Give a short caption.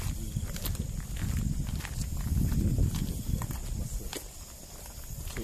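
Footsteps and handheld-camera handling noise while walking along a paved road.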